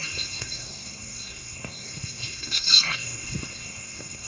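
Bird calls: a few short whistled notes right at the start and a louder chirping call about three seconds in, over a steady high-pitched hum.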